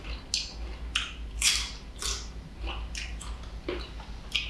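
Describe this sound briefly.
Crisp green mango bitten and chewed close to the microphone.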